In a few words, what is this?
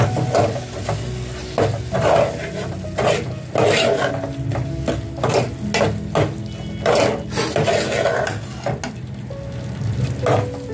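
ladle stirring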